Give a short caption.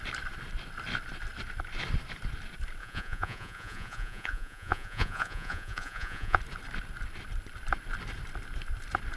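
Mountain bike riding fast over rocky singletrack, picked up on the rider's camera. Tyres and suspension rumble and rattle over stones.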